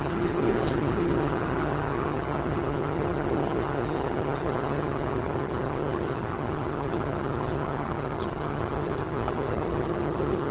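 Steady background engine drone, with a low rumble coming in near the end.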